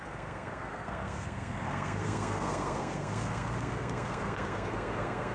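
A motor running steadily with a low hum and a haze of noise, growing a little louder about one and a half seconds in.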